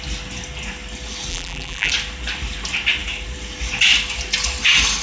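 Bamboo spoon stirring and scraping through a deep pan of saucy fideo noodles, making short, irregular wet swishes that come from about two seconds in.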